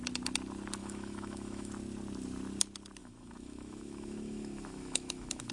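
Campfire crackling with a few sharp pops, over a steady low drone that breaks off about halfway through and then swells back.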